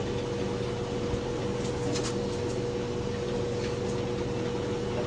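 Steady electrical hum of a running kitchen appliance, with a constant mid-pitched tone. A few faint light clicks come from hands working crescent dough on a wooden cutting board.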